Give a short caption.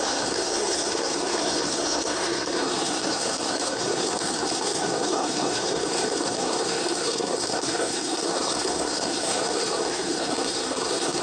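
Arc200 inverter stick welder burning a 2.6 mm electrode at about 70 amps: a steady, even arc crackle and sizzle through one continuous weld run.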